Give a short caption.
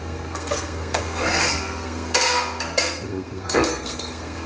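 A metal spatula scraping and clinking irregularly against a steel cooking pan as spiced, chopped ridge gourd is stirred, with a steady low hum underneath.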